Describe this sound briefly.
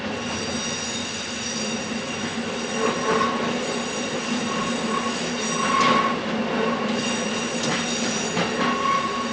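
KiHa 11 diesel railcar running along the line, heard from inside the car: steady running noise with occasional sharp clicks from the wheels over the rails.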